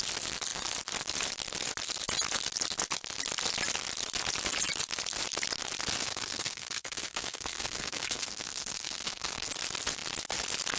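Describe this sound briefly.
Continuous rapid clicking and clattering of a plastic CD player casing, screws and screwdrivers being handled as the unit is taken apart.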